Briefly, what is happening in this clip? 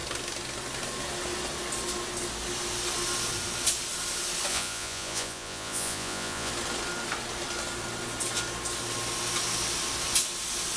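Brown thermoforming line with its inline shear running: a steady machine drone with a few constant tones, and sharp clicks and knocks now and then.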